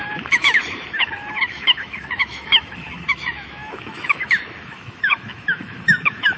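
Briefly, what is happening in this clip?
Flock of Eurasian coots calling: many short, honking calls overlapping in a dense, continuous chorus.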